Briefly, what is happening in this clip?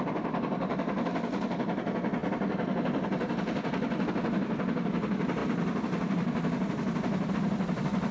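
BR Standard Class 7 steam locomotive 70000 Britannia approaching under steam.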